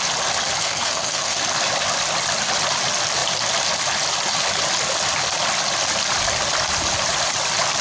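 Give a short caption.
Steady rush of flowing water, an even hiss that does not change.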